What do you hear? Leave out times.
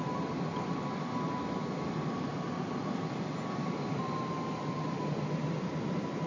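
Steady road and engine noise inside a moving car, with a few faint held tones coming and going over it.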